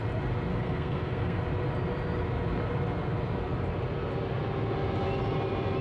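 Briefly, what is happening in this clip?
Airbus A319 airliner's jet engines running at low taxi power as the aircraft rolls slowly past.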